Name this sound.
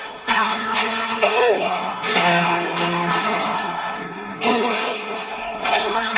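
church bell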